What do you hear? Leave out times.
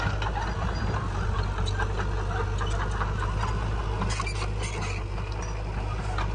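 Heavy diesel engine of earthmoving machinery running steadily.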